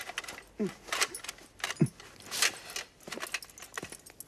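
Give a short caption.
Rope being untied from a prisoner's wrists, with the jingling and clinking of a Roman soldier's metal armour: a string of short clicks and rustles.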